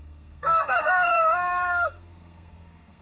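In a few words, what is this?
rooster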